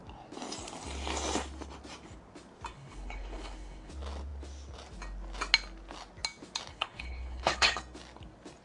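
Chopsticks and a metal spoon clinking and scraping against a small ceramic bowl as the last of the food is scooped out, with several sharp clinks in the second half. About a second in there is a short stretch of eating noise from a mouthful.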